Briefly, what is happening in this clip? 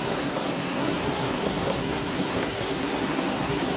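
Rainwater runoff rushing steadily down a small rocky cascade in an eroded gully, a constant loud water rush.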